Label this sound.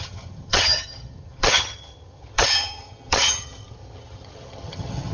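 pistol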